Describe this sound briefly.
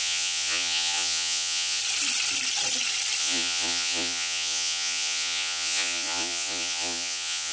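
Fish balls sizzling steadily as they fry in shallow oil in a nonstick pan.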